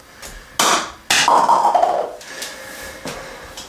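A mobile phone tossed down onto a hard surface: two sharp knocks about half a second apart, the second followed by a short rattling clatter as it settles.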